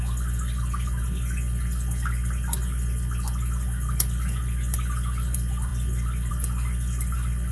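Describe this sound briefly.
Sparse, irregular small metallic clicks of a pick and tension wrench working the pin tumblers in the keyway of a solid-brass Hercules 800 five-pin padlock.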